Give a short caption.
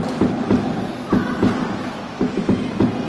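Footsteps thumping on a hollow wooden platform.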